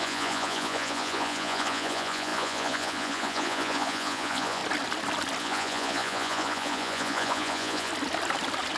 Sound effects > Natural elements and explosions
Forest Stream 2025-11-08 mono
I recorded a little stream in the Bavarian forests when I was on a Geocaching tour again. This sound was recorded in mono mode with the Shure MV88+ Video Kit in the so called "Rückersbacher Schlucht".
creek, stream, brook, field-recording, water, Shure, MV88